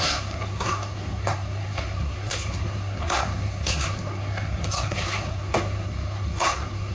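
Metal spoon stirring and turning roti pieces through a vegetable masala in a nonstick pan, with sharp, irregular clinks of the spoon against the pan about once a second. A steady low hum runs underneath.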